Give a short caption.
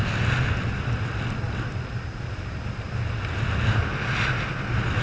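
Wind rushing over a GoPro's microphone during a paraglider flight: a steady roar of airflow that swells and eases a little.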